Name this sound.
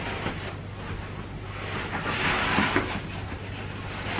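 fabric rustling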